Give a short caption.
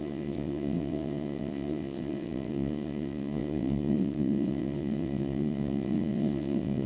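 Running noise inside a CAF AM-class electric commuter train under way.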